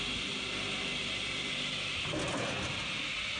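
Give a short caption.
Hartnett 500mm electric log saw bench.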